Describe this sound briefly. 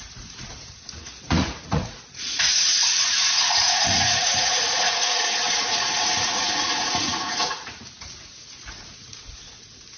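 Two sharp knocks.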